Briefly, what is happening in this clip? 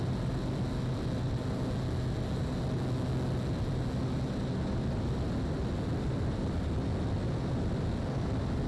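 RC model SR22 trainer plane's motor and propeller running steadily in flight, heard from a camera mounted on the plane, with a dense rush of wind over the microphone.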